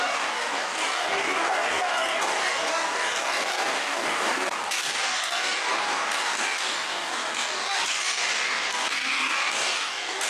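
Inline hockey play: a steady rush of skate wheels on the rink floor with frequent sharp clacks of sticks on the puck and on each other, and players' voices calling out now and then. One clack about four and a half seconds in stands out from the rest.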